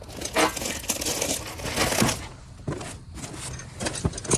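Crinkling and rustling of plastic and cardboard packaging as a new A/C condenser is handled, with a few short knocks near the end.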